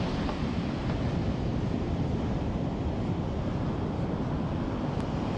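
Wind buffeting the microphone, a steady rumbling rush, over the wash of ocean surf breaking on the beach.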